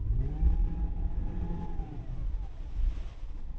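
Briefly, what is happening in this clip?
Boat's outboard motor revved up several times, its pitch rising and holding, over a steady low rumble.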